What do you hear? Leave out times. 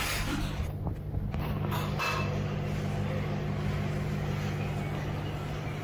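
Samsung 13 kg top-load washing machine in its spin cycle, the newly fitted drive motor spinning the drum with a steady hum. The motor is turning properly again after the jammed original behind the 3E/3C error was replaced.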